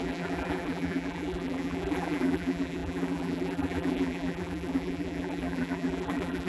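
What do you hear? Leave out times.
Freight cars of a CSX manifest train rolling past.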